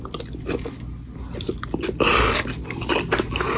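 A person chewing a mouthful of burger close to the microphone, with small mouth clicks and a louder stretch of chewing noise about halfway through.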